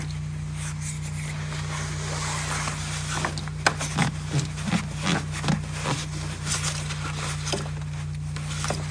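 Light clicks and scrapes of hands working loose plastic and rubber air-intake parts in an engine bay, mostly from about three seconds in, over a steady low hum.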